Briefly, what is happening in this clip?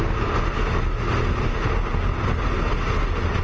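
Wind rushing over the microphone at road speed, with the steady drone of a Triumph Speed Triple's three-cylinder engine cruising underneath.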